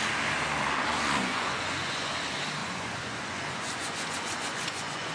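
Road traffic passing on a busy street: a steady wash of tyre and engine noise, with one vehicle's engine drone falling in pitch as it goes by about a second in. A short run of light clicks comes about four seconds in.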